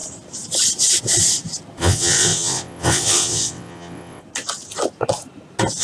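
Paper being handled in card-making: a series of short, hissy rustling and rubbing strokes, with a couple of sharp clicks in the second half.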